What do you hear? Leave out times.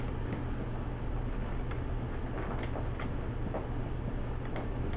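Kittens' claws catching and scratching on a woven chair throw and a wooden chair frame as they climb and tussle: scattered light ticks and scrapes at uneven intervals, over a steady low hum.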